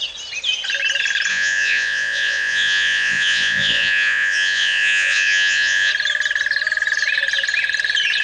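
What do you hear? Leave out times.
Nature ambience.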